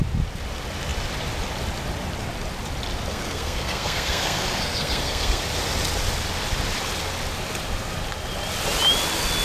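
Cessna 185 light aircraft flying past at a distance, its six-cylinder piston engine and propeller a steady drone that slowly grows louder, mixed with wind buffeting the microphone.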